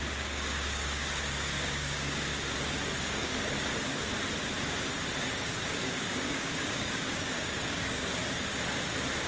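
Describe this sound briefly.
WashTec SoftCare2 rollover car wash running: spinning foamed-polyethylene brushes and water spray make a steady rushing hiss over a low motor hum that comes and goes.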